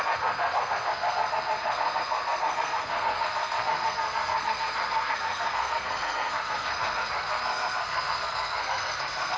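HO scale model freight cars rolling along the track, a steady rattle with a quick rhythmic clicking from the wheels. It fades over the first several seconds and then stays level.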